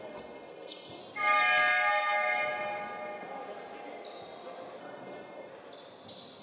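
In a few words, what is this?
game horn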